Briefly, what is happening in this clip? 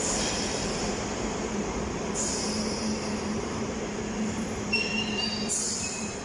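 A London Underground 1973 Stock tube train runs in along the platform. Its wheels and motors make a dense, steady rumble that slowly fades as it brakes.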